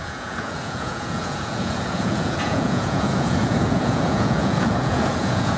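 Small steam tank locomotive running in along the rails, its rumble growing steadily louder as it approaches and then holding.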